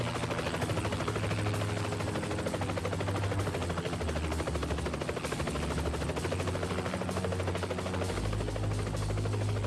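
Helicopter in flight, its rotor blades chopping fast and steadily with a continuous low drone of the engine underneath.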